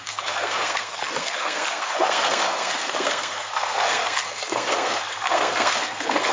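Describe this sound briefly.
Elephants wading through a shallow river, the water splashing and sloshing around their legs.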